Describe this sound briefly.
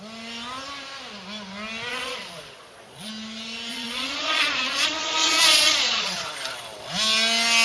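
1/5-scale RC car's tuned two-stroke petrol engine (Hobby Center ULTRA) racing round a track, its pitch climbing on each acceleration and dropping off into the corners, over and over.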